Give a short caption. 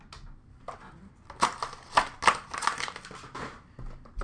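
Plastic trading-card pack wrappers crinkling as hands handle them in a bin of opened packaging, in two main stretches of rustling with light clicks and taps between.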